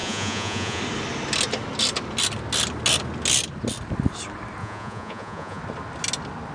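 Hand ratchet with a socket and extension backing out a door bolt: about six quick bursts of clicking between one and four seconds in, and one more near the end, over a steady low hum.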